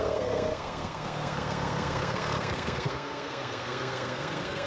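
Dirt bike engine revving hard for the first moment, then falling back to low, uneven revs under heavy load on a steep mud climb.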